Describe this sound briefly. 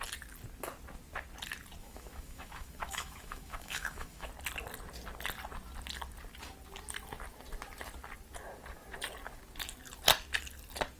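Close-miked chewing of a full mouthful of rice and chicken, with many short wet mouth clicks scattered throughout. A steady low hum runs underneath.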